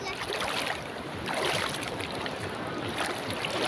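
Water sloshing and lightly splashing as someone wades through shallow tide-pool water, with wind on the microphone.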